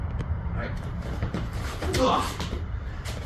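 A man's short grunt, "ugh", about two seconds in, as a partner's elbow strike catches him in the side during a martial-arts drill. Several short knocks and rustles come near the end, over a steady low hum.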